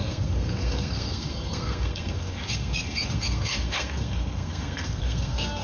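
Indian palm squirrel giving a quick run of sharp, high chirps, about six in just over a second, with a few more near the end, over a low background rumble.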